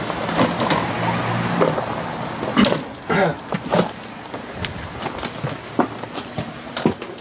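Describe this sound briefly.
Footsteps and knocks as someone climbs the wooden entry steps into a motorhome through its side door.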